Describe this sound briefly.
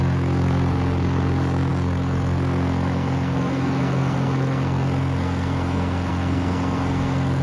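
Superior XP-360 four-cylinder aircraft engine and propeller of an RV-7A at full takeoff power, heard from inside the cockpit.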